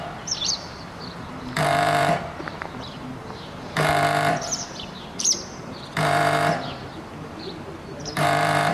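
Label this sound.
crossing horn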